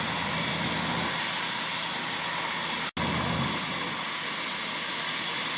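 Bell 407GX helicopter on the ground with its rotor turning: a steady, loud rush of turbine and rotor noise, broken by a momentary gap about three seconds in.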